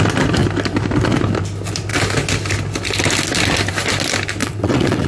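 Shredded mozzarella being sprinkled by hand over a pizza topped with sausage: a dense run of light rustling and small ticks as the cheese shreds land, busiest in the middle.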